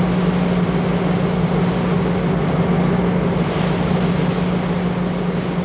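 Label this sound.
engine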